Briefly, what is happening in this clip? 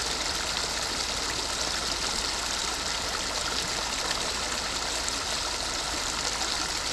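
Shallow river water rushing steadily over and between rocks in a small riffle.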